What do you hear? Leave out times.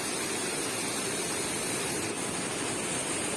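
Floodwater rushing out of a dam's spillway gates, a loud, steady rush of falling and churning water.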